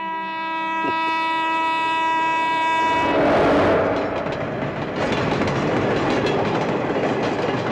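A train horn sounds one long, steady blast for about three and a half seconds. It gives way to the loud, rushing noise of a passenger train passing close by.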